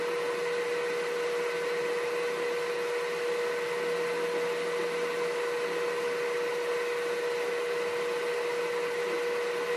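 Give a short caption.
A small electric motor running steadily: a constant hum with a whine and hiss that never changes.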